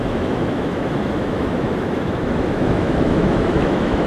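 Steady rush of a fast, rocky mountain river running over riffles and small rapids close to the microphone.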